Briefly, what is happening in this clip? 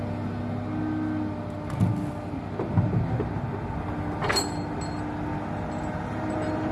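Komatsu PC200-6 excavator's diesel engine running steadily, its note rising and easing with hydraulic load as it digs sand and swings.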